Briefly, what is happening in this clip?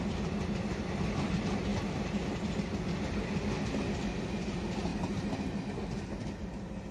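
Passenger coaches of the Mahamana Express rolling past at close range, wheels clattering over the rail joints in a steady clickety-clack over a constant low rumble.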